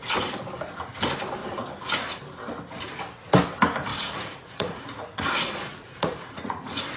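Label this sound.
hand plane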